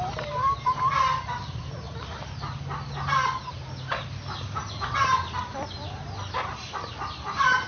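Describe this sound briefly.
A flock of laying hens clucking and calling.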